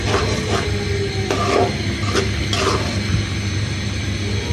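Onion paste sizzling faintly in oil in a metal karahi while a metal spatula scrapes and clicks against the pan. The scrapes come irregularly through the first three seconds and thin out after that.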